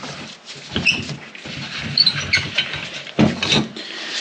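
Steel C-clamp being unscrewed from a wooden block on a Dual Range Hydra-Matic front clutch pack, letting the compressed clutch springs back up: light metal clicks and short high squeaks, then a couple of louder knocks about three and a half seconds in.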